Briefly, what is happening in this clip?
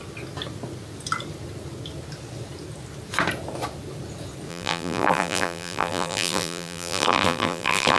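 Plastic milk pouch handled and squeezed while milk pours and splashes into a mug.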